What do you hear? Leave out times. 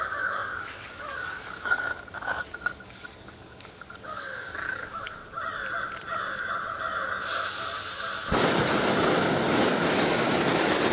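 Crows calling again and again.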